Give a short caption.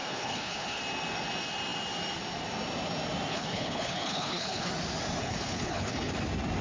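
Jet aircraft engine noise.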